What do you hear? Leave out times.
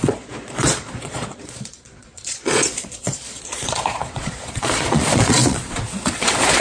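A cardboard parcel and its plastic-wrapped contents being opened and handled by hand: uneven rustling and crinkling of packaging, with scattered sharp clicks and knocks.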